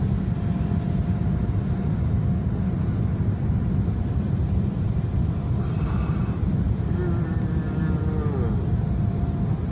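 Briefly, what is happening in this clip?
Steady cabin noise of an Embraer 190 on final approach: a low rumble of airflow and its wing-mounted GE CF34 turbofan engines, with a faint steady tone throughout.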